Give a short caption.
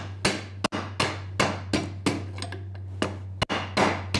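Red-hot steel ladle handle end being struck with a wooden block against an eye bolt held in a vise, bending it to the curve of the bowl.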